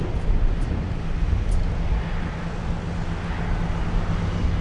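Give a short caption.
A distant single-engine propeller plane drones steadily overhead under heavy wind rumble on the microphone.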